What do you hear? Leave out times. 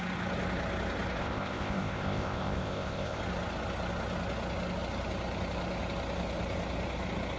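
Fire engine idling steadily: a constant low engine hum under an even rushing noise.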